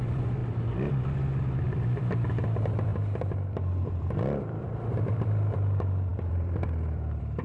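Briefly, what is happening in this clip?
Honda Rebel 250's parallel-twin engine with a 360-degree crankshaft, heard from the rider's seat while riding.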